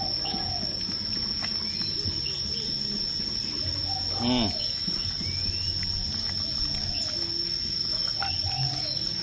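Outdoor ambience of an insect, a cricket-like high steady trill, running throughout, with birds calling now and then in short arched calls. A louder falling call sounds about halfway through.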